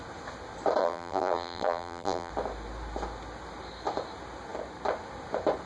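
A puppy chewing on an empty plastic bottle at the cap: irregular crackles and clicks of the plastic under its teeth, with a few louder crackles about one to two seconds in.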